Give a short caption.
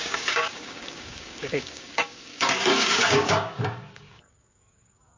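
A metal spatula scrapes and stirs masala-coated chicken frying in a large metal pot, in irregular strokes over sizzling.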